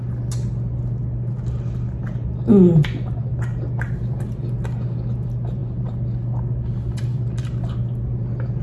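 Close-miked chewing and biting on barbecue-sauced ribs, gnawing meat off the bone, with many small wet mouth clicks and smacks. About two and a half seconds in there is a brief falling vocal sound from the eater. A steady low hum runs underneath.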